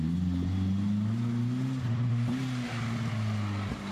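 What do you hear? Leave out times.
FSO Polonez with a swapped-in BMW 2.0 engine drifting: the engine revs up and down over and over on and off the throttle, while the tyres squeal and skid.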